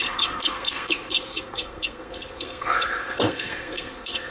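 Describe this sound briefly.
Rapid, irregular small metallic clicks and taps of hands fitting a phone logic board into a metal board holder.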